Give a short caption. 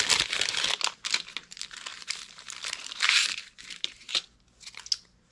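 Clear plastic packaging bags crinkling and rustling as they are opened and handled.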